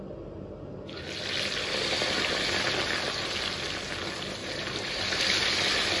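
Hot oil in a wok with a low, steady bubbling, then about a second and a half in a piece of hairtail goes in and the oil breaks into a loud, steady sizzle of deep-frying.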